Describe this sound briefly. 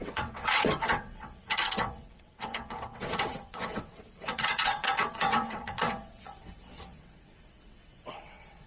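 Ratchet socket wrench clicking in repeated bursts as it tightens a stabilizer link nut, one burst with each swing of the handle.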